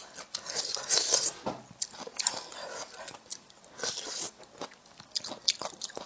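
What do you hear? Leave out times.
Close-miked chewing of crisp pickled bamboo shoot strips.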